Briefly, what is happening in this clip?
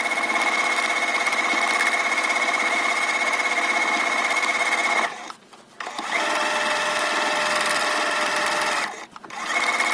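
Domestic sewing machine free-motion quilting with a spring-loaded quilting foot, running fast in long steady runs.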